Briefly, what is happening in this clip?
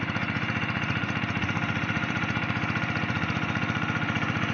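Kubota RD85 single-cylinder diesel engine on a Quick G1000 hand tractor running steadily under load while the tractor harrows paddy mud.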